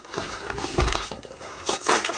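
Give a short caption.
Toy packaging crinkling and rustling as it is opened by hand, in an irregular run of short crackles and scrapes.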